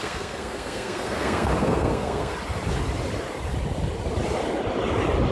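Small waves breaking and washing up the shore, with wind buffeting the microphone. The surf swells louder about one and a half seconds in and again near the end.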